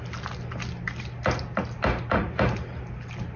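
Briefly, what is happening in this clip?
Silicone spatula stirring a thick, wet mixture of sliced squash, cheese and sour cream in a glass baking dish.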